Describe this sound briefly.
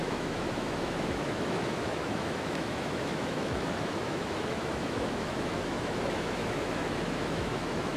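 Shallow river flowing steadily over rocks and gravel, an even rush of water.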